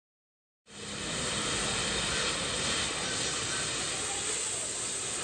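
About a second of silence, then an oxy-fuel cutting torch hissing steadily as its jet cuts through the steel edge of an excavator bucket.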